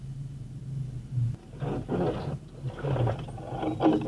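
Off-road truck engine running at a steady idle, then revved hard twice: a long surge about two seconds in and a shorter one a second later.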